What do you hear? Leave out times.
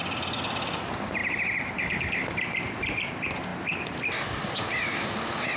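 Birds calling, faint.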